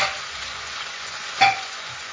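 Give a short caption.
Oil sizzling in a steel pan as steamed rice dumplings are stirred into an onion-tomato masala.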